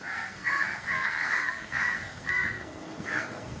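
Birds calling: a run of about ten short, harsh calls, bunched close together in the first half and more spaced out toward the end.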